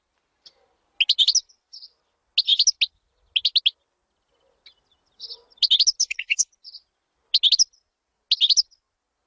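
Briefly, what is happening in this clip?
European goldfinch singing.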